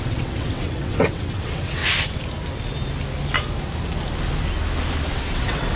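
Hot cooking oil sizzling steadily as food deep-fries in a pot. There is a brief louder hiss about two seconds in and a few light clicks.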